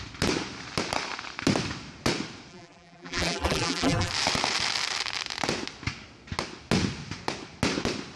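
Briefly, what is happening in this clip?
Aerial fireworks shells bursting in quick succession: sharp bangs mixed with spells of crackling.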